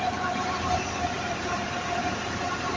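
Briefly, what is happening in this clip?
Tractor-driven wheat thresher running steadily while threshing, the tractor engine and spinning threshing drum making a continuous mechanical drone with a steady whine.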